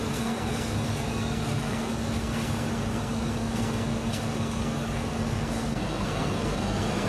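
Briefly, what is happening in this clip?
Steady whirring hum of workroom machinery and ventilation, with a faint high whine.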